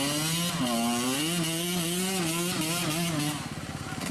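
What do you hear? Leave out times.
Two-stroke dirt bike engine revving unevenly under load in mud, its pitch wavering up and down as the throttle is worked.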